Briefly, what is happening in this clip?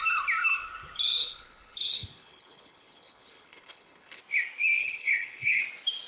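Several birds chirping and singing.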